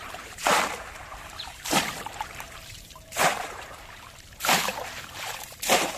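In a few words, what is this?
water splash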